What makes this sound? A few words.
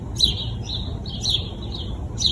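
bird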